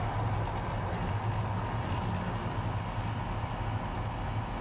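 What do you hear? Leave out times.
Mirage Volcano eruption show: a loud, steady low rumble with a dense rushing noise over it as the show's fire jets burn across the lagoon.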